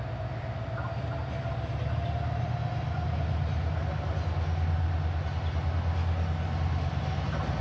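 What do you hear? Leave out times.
Diesel locomotive hauling a container freight train past at low speed, its engine a deep steady drone that grows louder as it approaches.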